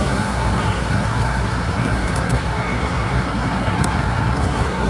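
Cabin noise inside an MTR East Rail Line mid-life refurbished electric train under way: a steady low rumble with a constant high hum, and a few faint ticks about two and four seconds in.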